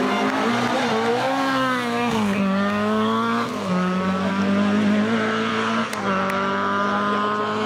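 Ford Escort RS 2000 MkII Group 4 rally car's four-cylinder engine revving hard at full throttle, its pitch climbing and dropping several times with gear changes, then held steady through the second half.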